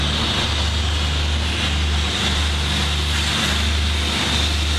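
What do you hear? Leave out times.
BR Standard Britannia Class 4-6-2 steam locomotive pulling away from a station stop: steam hissing over a constant low rumble.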